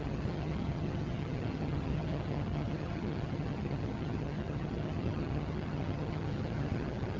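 Steady rushing noise of wind and surf at the shore, heaviest in the low end, with one brief low thump of a wind gust on the microphone a little under two and a half seconds in.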